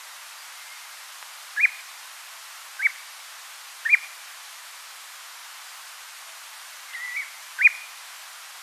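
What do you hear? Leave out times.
Common ringed plover giving short, clear whistled calls, many of them rising, repeated at irregular intervals, over a steady background hiss.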